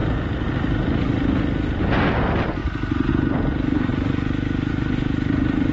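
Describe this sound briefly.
2017 Honda CRF250 dirt bike's four-stroke single-cylinder engine running while riding, holding a steady pitch for a long stretch.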